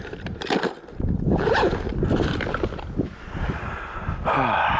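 Scraping and rustling of a backpack and fishing gear being handled, with a few sharp knocks and a louder burst of rustling near the end.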